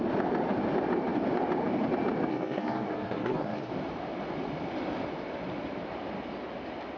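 Tatra KT8D5 articulated tram passing close, its wheels rumbling on the rails with a few clicks over rail joints and a faint high steady whine. The sound fades steadily from about halfway through as the tram runs away.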